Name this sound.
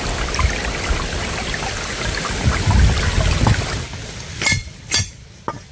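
clinking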